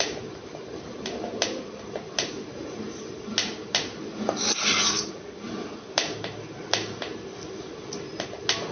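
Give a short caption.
Metal spoon clinking and scraping against a steel plate and a bowl while spreading chocolate over bread: a dozen or so sharp clinks spread through.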